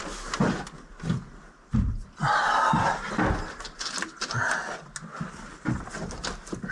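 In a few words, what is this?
power tool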